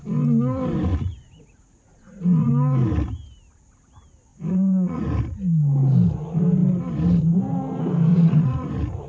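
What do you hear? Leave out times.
Male African lion roaring: a bout of long, deep moaning roars.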